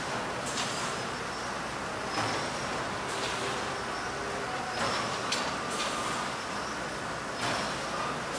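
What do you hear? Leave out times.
Mogul tray-handling machine running.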